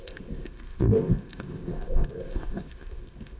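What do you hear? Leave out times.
Water sloshing and gurgling around the camera, with frequent sharp clicks and knocks scattered through it.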